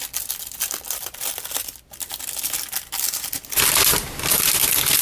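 Clear plastic packaging bag rustling faintly as a notebook is slid out of it, then crinkling loudly from about three and a half seconds in as the bag is handled.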